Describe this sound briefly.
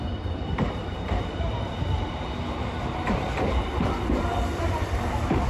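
Hiroshima Electric Railway 1000-series Green Mover LEX low-floor tram pulling out and passing close by: a steady low running rumble broken by sharp clacks of the wheels over the track, coming in quick groups as it goes past.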